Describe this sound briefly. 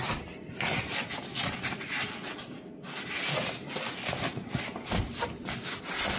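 Padded fabric seat of a double folding camping chair being handled by hand, rubbing and rustling.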